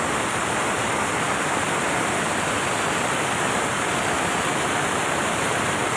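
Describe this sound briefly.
MAN B&W auxiliary diesel generator engine running, heard as a steady, even engine-room noise with no distinct beat.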